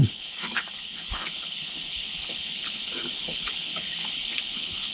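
Steady high-pitched drone of insects, with a brief vocal sound at the very start and a few faint clicks.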